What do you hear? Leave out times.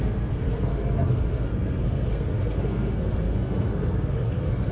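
Steady road and engine noise inside a moving car's cabin while cruising on a motorway: an even low rumble of tyres and engine that does not change.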